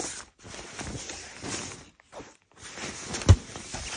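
Rustling and handling as a folded baby play mat in a blue fabric pouch is pulled about, with one sharp thump about three and a half seconds in.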